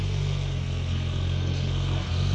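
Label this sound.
truck engine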